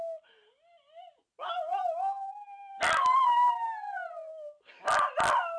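Small dog howling: a series of long howls that slide down in pitch, with a soft whine between them. The calls swell loudest about halfway through and break into two sharp yelping howls near the end.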